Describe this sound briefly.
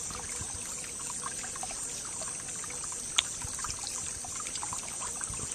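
Water gurgling and trickling faintly into a plastic jerrycan held under the surface of a shallow muddy pool to fill it.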